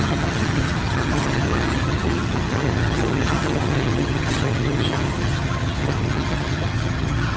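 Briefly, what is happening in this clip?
Freight train cars rolling past with a steady heavy rumble.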